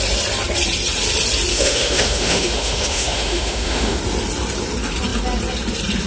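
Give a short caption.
A hand squelching and scooping through pakhala, cooked rice soaked in water, in a steel bowl.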